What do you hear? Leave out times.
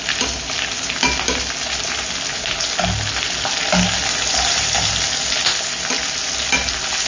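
Masala-marinated, egg-coated chicken pieces sizzling in hot coconut oil in a metal kadai.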